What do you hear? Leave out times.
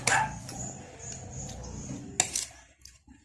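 A dog barking.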